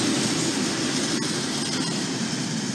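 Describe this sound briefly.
Freight wagons rolling past with steady wheel and rail noise.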